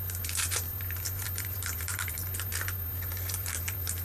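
Foil Pokémon booster pack wrapper crackling in sharp, irregular clicks as it is handled and torn open, over a steady low hum.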